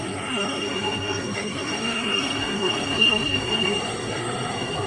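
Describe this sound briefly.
Karaca stand mixer running at a steady speed, mixing in its stainless steel bowl: an even motor whine with a high, thin tone on top.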